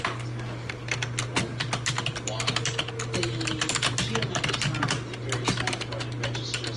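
Fingers typing: quick, irregular light clicks and taps, several a second, over a steady low hum.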